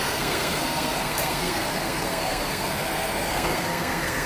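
Steady hum and hiss of running factory machinery, with a faint sharp click about one and a half seconds in.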